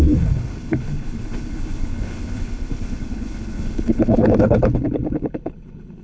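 Underwater, a speargun is fired at a fish: a loud burst of rapid rattling clicks about four seconds in that fades over the next second or two. Before it, a low steady rumble of water against the camera housing, with a single sharp click about half a second in.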